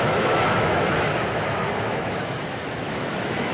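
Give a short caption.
Antonov An-225 Mriya's six Lotarev D-18T turbofans as the aircraft passes overhead.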